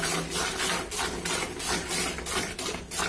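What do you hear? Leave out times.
Cow being milked by hand: milk squirting into a plastic bucket in quick, rhythmic jets.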